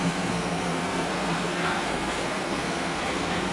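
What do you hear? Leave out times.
Steady low hum of a stationary train's diesel engine idling, heard from inside a passenger carriage, over an even background hiss.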